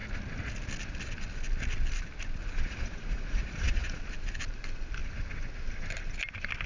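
Mountain bike rolling fast down a dirt forest track: tyre rumble and the rattle of the bike over the rough ground, with wind on the camera microphone. One sharp click about six seconds in.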